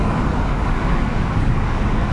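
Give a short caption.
Steady road and wind noise of a car driving along, heard from inside the cabin, with wind buffeting the microphone as a loud low rumble.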